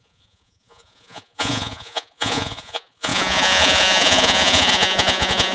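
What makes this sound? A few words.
chainsaw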